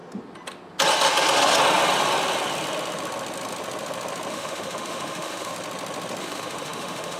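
Ford C-Max 1.6 petrol four-cylinder engine starting about a second in after two light clicks, running fast at first and settling into a steady idle. It is misfiring heavily, with cylinders 2 and 3 not firing.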